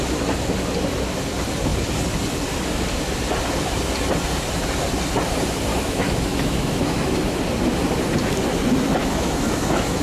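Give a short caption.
Steam-hauled heritage train running along the line, heard from a carriage window: a steady rumble and rattle of the coaches' wheels on the track, with occasional clicks at rail joints.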